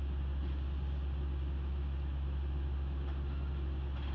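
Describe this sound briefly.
Okinawa Urban Monorail (Yui Rail) train running along its track, heard from inside the car: a steady strong low hum with an even rushing noise from the rubber-tyred straddle-beam running gear.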